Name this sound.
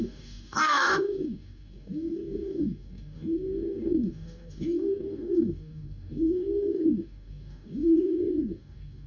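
crow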